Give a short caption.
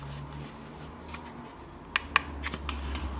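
Small plastic clicks from the scan button and housing of Eachine VR006 FPV goggles being pressed and handled.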